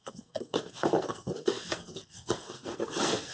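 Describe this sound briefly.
Cardboard shipping box being opened by hand: the flaps scrape and rub against each other in irregular strokes.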